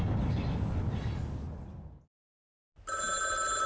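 Background hiss fades out to silence, then about three seconds in a push-button landline telephone starts ringing with a steady ring.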